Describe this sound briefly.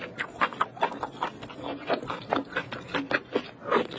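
Close-miked chewing and slurping of sauce-covered octopus: a dense run of quick wet clicks and smacks.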